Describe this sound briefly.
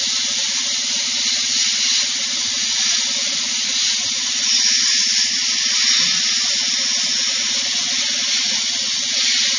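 Sandblasting gun in a blast cabinet blasting grit at a rusty steel bracket: a steady loud hiss of compressed air and abrasive, with a steady low hum underneath.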